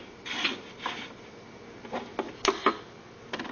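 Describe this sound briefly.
Close handling noise.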